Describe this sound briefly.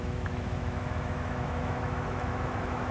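Cirrus SR20 single-engine piston plane running along the runway.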